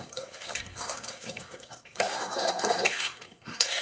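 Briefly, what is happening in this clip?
A long metal spoon scraping and clinking against a metal wok as cooked curry is scraped out of it into a steel bowl, in several separate bursts of scraping.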